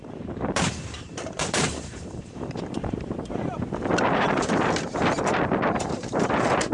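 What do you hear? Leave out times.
M252 81mm mortars firing.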